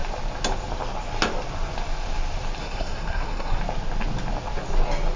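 Black-eyed pea vadais deep-frying in hot oil: steady bubbling and crackling, with a few sharp clicks scattered through it as they are turned over with a perforated steel skimmer.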